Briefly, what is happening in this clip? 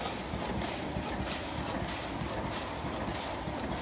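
High-speed sugar powder packing machine running steadily.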